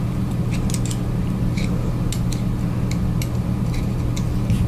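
About a dozen faint, irregular metallic clicks and taps as a hex driver and small parts are worked against a titanium knife handle scale, over a steady low hum.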